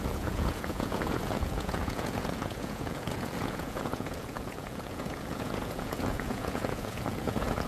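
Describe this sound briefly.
Hard rain pouring down steadily, a dense patter of drops heard from under a tarp awning.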